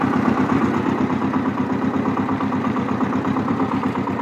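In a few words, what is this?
tractor engine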